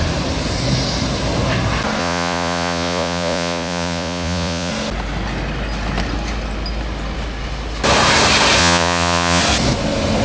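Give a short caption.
A pressure washer spraying a skip-loader truck's underside, with a steady mechanical hum under the spray.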